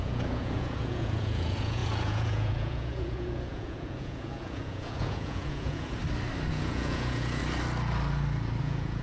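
Street traffic: a steady rumble of motor vehicles, with two close pass-bys swelling and fading about one and a half to two and a half seconds in and again about seven and a half seconds in.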